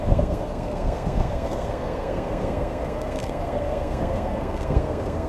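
A steady low outdoor rumble picked up by a moving camera's microphone, with a few faint knocks.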